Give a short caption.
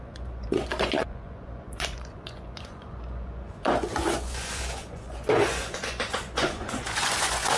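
Bubble wrap and plastic packaging crinkling and rustling as it is handled and unwrapped, with many sharp clicks and a few louder knocks.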